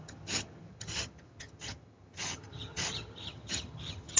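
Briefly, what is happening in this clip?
Aerosol spray-paint can sprayed in a quick series of about twenty short hissing bursts.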